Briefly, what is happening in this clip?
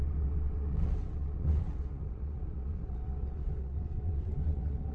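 Dennis Trident double-decker bus heard from its upper deck: the diesel engine's steady low rumble with a loud turbocharger whistle that rises and falls several times as the bus changes speed.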